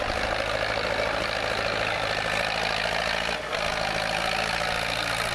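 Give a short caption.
Tractor diesel engine idling steadily close by, under a continuous din of crowd voices.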